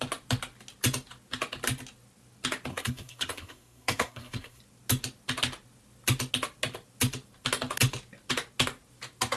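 Keys being typed on a computer keyboard in short, irregular bursts of clicks with brief pauses, as hex byte values are keyed into a machine-language monitor.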